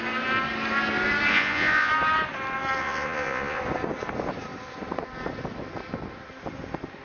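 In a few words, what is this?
motorcycle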